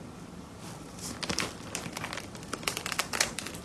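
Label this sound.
cellophane wrapper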